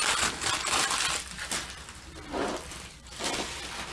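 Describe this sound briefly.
Foil trading-card pack wrappers crinkling and rustling as they are handled.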